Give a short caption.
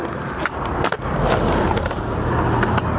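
Skateboard wheels rolling on a concrete bank, a steady rumbling roll broken by several sharp clacks of the board popping and landing.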